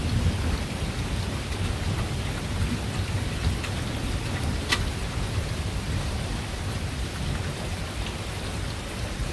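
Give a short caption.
Steady rain during a thunderstorm.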